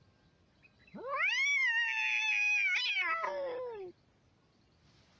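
A cat yowling: one long drawn-out call that rises sharply at the start, holds for about two seconds, then slides down in pitch and stops.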